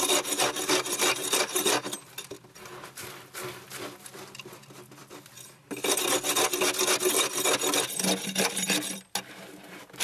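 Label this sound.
digging tool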